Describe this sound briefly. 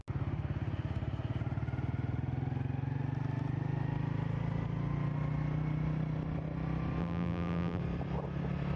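Motorcycle engine running under way, heard from the rider's seat.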